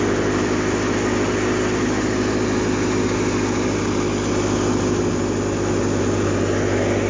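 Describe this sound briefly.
Tractor-powered threshing machine running steadily while threshing gram (chickpeas): a loud, constant drone of engine and threshing drum with a steady low hum.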